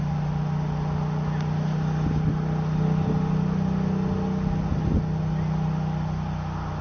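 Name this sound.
engine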